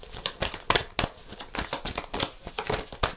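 A deck of tarot cards being shuffled by hand: a quick, irregular run of papery slaps and crackles.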